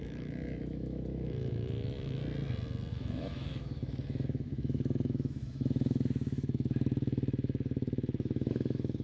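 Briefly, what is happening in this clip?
Several motocross bikes' engines running on a dirt track, the pitch rising and falling as riders open and close the throttle.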